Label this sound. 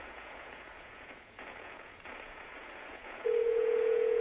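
phone ringback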